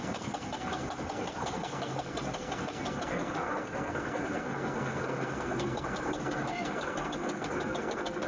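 Engine running at a steady speed with an even, rapid knocking beat of several strokes a second.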